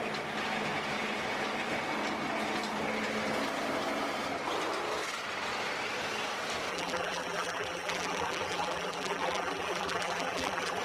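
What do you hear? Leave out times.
Metal-spinning lathes and their belt-and-pulley drives running as aluminium pots are shaped: a steady, dense mechanical rattle and clatter with a faint high whine.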